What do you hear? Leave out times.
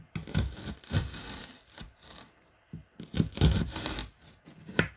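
Kitchen knife slicing a peeled onion into thin half-rings on a plastic cutting board: crisp crunching through the onion layers.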